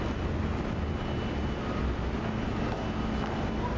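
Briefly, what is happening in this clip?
Steady, loud din of industrial plant machinery running, a continuous rumble with a low hum and faint steady whine.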